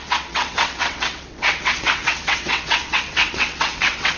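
Hand-twisted sea salt grinder crunching salt in quick, even rasps, about five or six a second, getting louder about one and a half seconds in.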